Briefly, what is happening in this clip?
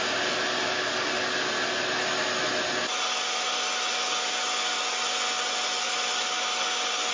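DeWalt compound miter saw running and cutting through two 2x4 boards at once, with a steady motor whine.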